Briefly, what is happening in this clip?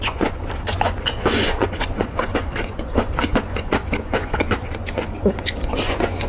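Close-miked chewing: wet, crisp crunching of freshly made napa cabbage kimchi, irregular and continuous.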